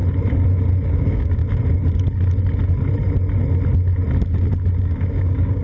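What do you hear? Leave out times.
Steady low rumble of wind buffeting and road vibration on a seat-post-mounted GoPro Hero 2 while cycling on city streets in a strong wind.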